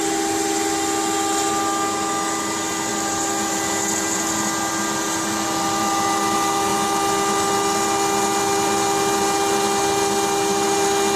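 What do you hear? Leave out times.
CNC router spindle running with a steady whine while milling 3 mm plywood.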